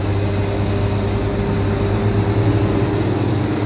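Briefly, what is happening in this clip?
A steady low mechanical hum with a couple of held tones, like a motor or engine running.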